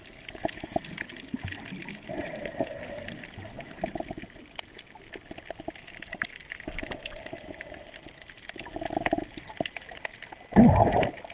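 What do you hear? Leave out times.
Underwater sound through a camera held below the surface: muffled swishing and gurgling water with a steady low hum.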